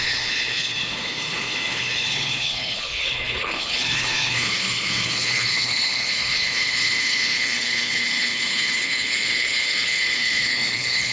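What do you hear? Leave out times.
DeWalt rotary polisher with a black foam waffle pad running on car paint: a steady electric motor and gear whine.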